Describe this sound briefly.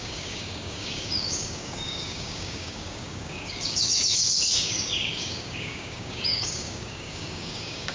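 Woodland birdsong: scattered chirps throughout.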